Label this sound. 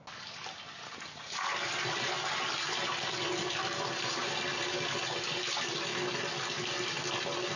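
water hose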